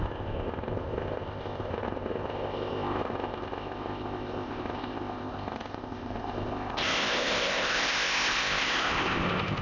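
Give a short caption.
AH-64 Apache attack helicopter running.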